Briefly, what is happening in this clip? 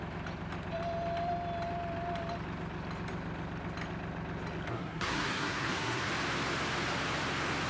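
Narrowboat's diesel engine running steadily at low revs.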